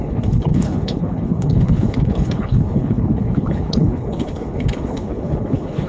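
Fishing reel being wound in on a hooked fish: a scatter of small mechanical clicks from the reel's gears over a low rumble.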